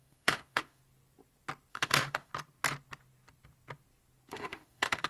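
Plastic lip gloss and lipstick tubes clicking and clacking against each other and a clear plastic storage drawer as they are put back in one by one: a string of sharp, irregular clicks, some in quick clusters, over a faint low hum.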